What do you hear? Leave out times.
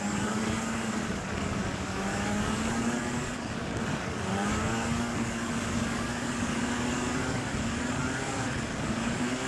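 Vintage two-stroke snowmobile engine heard from on board at speed, its pitch wavering and slowly climbing.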